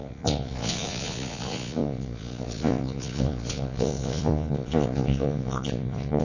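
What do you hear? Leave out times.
Close-up eating sounds: wet chewing and smacking, and roast chicken being torn apart by hand, heard as a stream of small clicks and squelches.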